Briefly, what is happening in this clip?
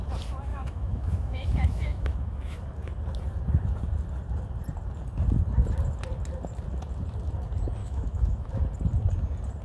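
Hoofbeats of several ridden horses cantering past on a soft sandy dirt track, a run of dull thuds.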